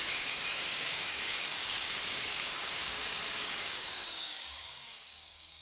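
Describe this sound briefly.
A quick series of hammer blows on a chisel set into a hole in a concrete wall.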